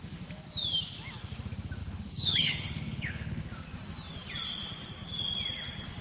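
High-pitched animal calls: two loud ones about a second and two seconds in, each sliding steeply down in pitch, then fainter falling calls and a briefly held high note, over a steady low drone.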